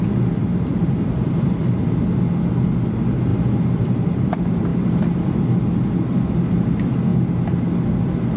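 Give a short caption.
Steady cabin noise inside a Boeing 737-800 on approach with flaps extended: the rush of air and the low drone of its CFM56-7B turbofans, with a steady low hum and a fainter higher tone underneath.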